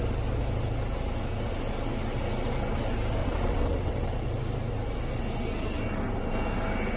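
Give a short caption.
Helicopter in flight heard from inside the cockpit: a steady, loud rotor and turbine drone.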